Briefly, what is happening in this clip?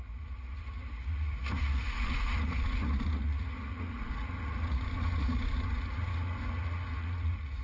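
Suzuki four-wheel drive driving along beach sand, heard from an outside-mounted camera.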